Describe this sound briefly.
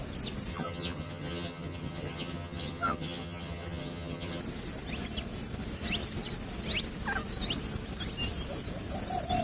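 Soft, low clucking notes in short runs from caged grey francolins, over a steady pulsing chorus of chirping insects, with a few brief sharp chirps now and then.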